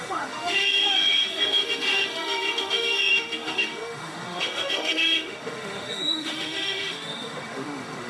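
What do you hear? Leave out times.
Voices of a street crowd with vehicle horns honking in traffic.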